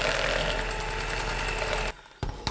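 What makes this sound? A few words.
hand mixer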